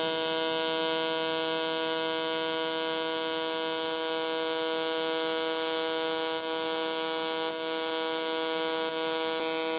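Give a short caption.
AC TIG welding arc on aluminum from an Everlast Typhoon 230.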